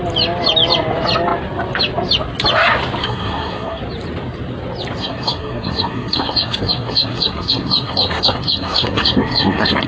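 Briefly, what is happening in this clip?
Chickens calling.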